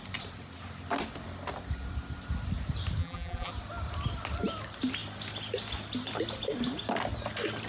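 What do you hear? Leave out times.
A steady, high-pitched insect chorus with a rapid pulsing chirr runs throughout. Occasional sharp clicks and snaps come from the fig tree's branches and fruit being handled.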